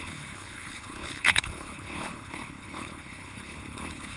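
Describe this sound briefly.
Dirt bike riding a rough forest trail, heard from a camera mounted on the bike: the engine runs under a steady rushing noise, with sharp knocks and rattles as the bike hits bumps.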